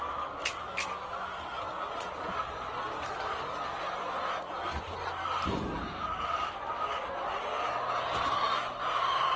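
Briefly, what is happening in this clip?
A large flock of white laying hens clucking continuously, many birds at once.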